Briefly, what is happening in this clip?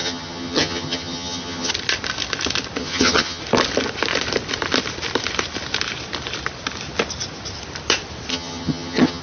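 Blocks of gym chalk being snapped and crushed by hand: sharp cracks and dry crunching, with fragments and powder crumbling between the fingers.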